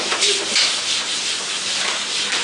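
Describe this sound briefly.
A whiteboard eraser rubbing across a whiteboard in repeated wiping strokes.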